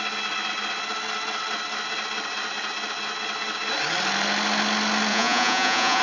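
Cordless drill running slowly while spinning a small permanent-magnet motor taken from a citrus juicer and used as a generator. About four seconds in, its whine rises in pitch as it speeds up, then steps higher still. Near the end it cuts off abruptly and starts again.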